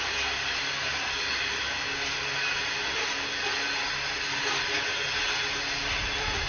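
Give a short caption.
Train running past on the rails.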